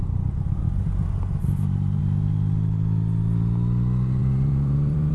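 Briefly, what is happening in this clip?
Yamaha Tracer 900 GT's three-cylinder engine pulling away under throttle.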